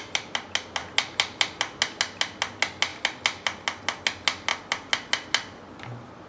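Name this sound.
spoon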